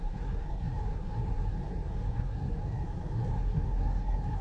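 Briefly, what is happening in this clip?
Car engine running steadily: a constant low hum with a few steady tones, unchanging throughout.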